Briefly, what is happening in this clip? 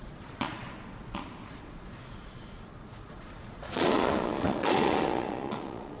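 Tennis balls struck hard with a racket during serve practice.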